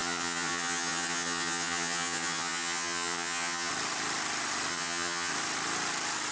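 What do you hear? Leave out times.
Lego V-twin vacuum engine running on a vacuum cleaner's suction.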